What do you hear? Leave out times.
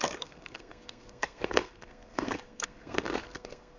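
Close-miked crunching and chewing of shaved ice, a fast, uneven run of crisp crunches as mouthfuls of the ice are bitten through.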